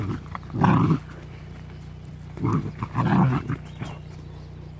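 Maremma sheepdog puppies growling as they play-fight, in two short bouts: one about a second in and a longer one around three seconds in.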